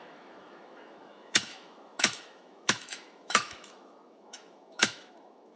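Six sharp chopping strikes of a steel multitool shovel blade, swung as an axe into small white pine branches. They come about one every two-thirds of a second, with a pause before the last two. Each impact shocks the tool's threaded handle joints, which are loosening under the hammering.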